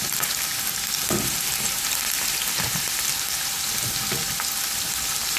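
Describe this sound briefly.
Chopped onions, garlic and spring-onion leaves sizzling in hot oil in a pan: a steady hiss with scattered crackles.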